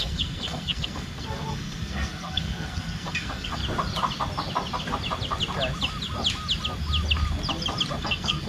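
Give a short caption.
Free-range village chickens clucking, with runs of quick, high, falling chirps throughout.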